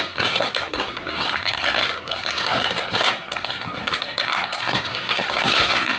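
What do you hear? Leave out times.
A plastic dog-treat wrapper crinkling without a break as a pug chews and paws at it, a dense run of small crinkles trying to get the package open.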